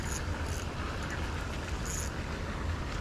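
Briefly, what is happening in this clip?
Wind rumbling steadily on the microphone while a spinning reel is worked against a hooked fish.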